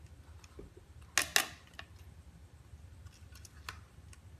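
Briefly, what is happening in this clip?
A few light clicks and taps from handling a gold chain and the gold tester's metal alligator clip on a glass tabletop.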